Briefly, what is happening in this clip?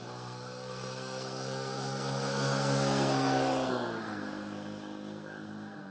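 A motor vehicle passing by.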